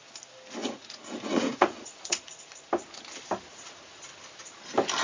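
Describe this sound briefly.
Plastic sheath being cut and torn off a three-core power cable by hand: irregular clicks and short scraping rasps.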